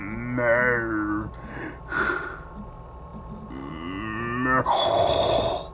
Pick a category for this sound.
Sound effects > Human sounds and actions